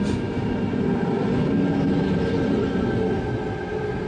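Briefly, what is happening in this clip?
Sydney Trains electric suburban train running slowly along the platform, with a steady whine from its motors and the rumble and squeal of wheels on rail.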